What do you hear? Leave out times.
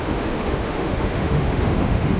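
Rain falling steadily: an even rushing hiss with no breaks.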